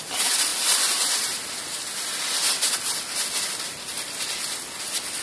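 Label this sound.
paper tissue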